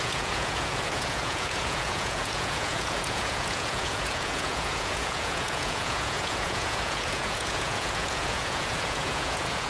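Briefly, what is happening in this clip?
Steady rain falling: an even hiss with individual drops ticking through it, and an occasional slightly louder drop.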